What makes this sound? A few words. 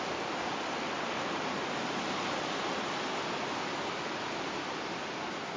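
ocean waves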